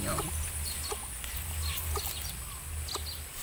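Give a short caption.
Chicken clucking faintly.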